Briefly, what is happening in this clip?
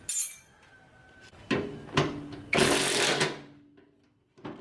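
Steel spanners and hand tools clinking and clattering as they are handled and laid out.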